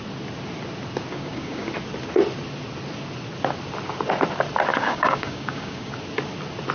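Hands handling a Mac mini's cardboard box and its white card insert. There is one sharp knock about two seconds in, then a run of light taps, clicks and rustles.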